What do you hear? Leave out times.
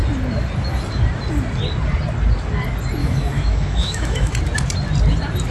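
Small birds chirping sporadically in short high notes over a steady low rumble of outdoor background noise.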